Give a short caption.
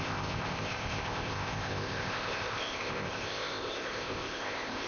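A BNSF freight locomotive's air horn sounds as the train approaches.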